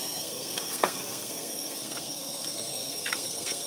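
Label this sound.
coffee grinder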